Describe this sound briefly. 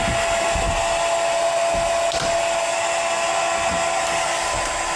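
CNC router spindle running at 24,000 RPM with a steady whine, gradually muffled as the polycarbonate enclosure door is fitted back on, with a few knocks from the panel going into place.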